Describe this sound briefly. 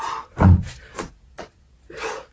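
A man breathing hard in short gasping breaths during burpees with 25 lb hex dumbbells.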